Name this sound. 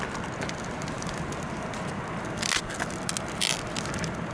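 crab shell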